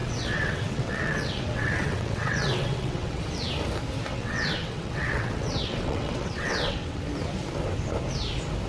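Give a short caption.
Small birds chirping: many short high calls that each fall in pitch, repeated all through.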